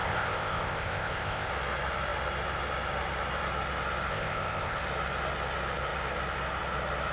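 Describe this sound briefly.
Rear propeller engines of a Zeppelin NT airship running steadily on the ground. A constant high whine sits over a low engine hum.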